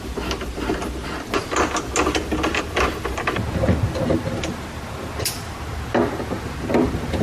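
Hand screwdriver driving a screw into wooden wall framing: a run of small clicks and ticks, thickest in the second and third seconds, then two sharper knocks near the end.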